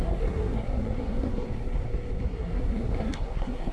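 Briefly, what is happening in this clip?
Yamaha Tracer 9 GT's 890 cc three-cylinder engine running under way, its pitch stepping up and down with throttle and gear, over heavy wind rumble on the microphone.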